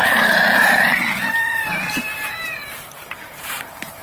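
A rooster crowing once: a harsh opening that settles into a held, pitched note, ending about three seconds in.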